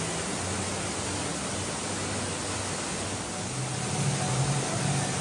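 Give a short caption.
Ruby Falls, an underground cave waterfall, pouring into its pool: a steady rush of falling water.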